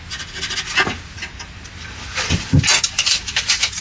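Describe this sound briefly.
Gloved hands and a tape measure knocking, tapping and rubbing against a car's bare sheet-steel floor and subframe.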